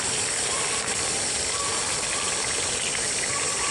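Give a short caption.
Outdoor forest ambience: a steady high hiss with short, repeated calls from an animal.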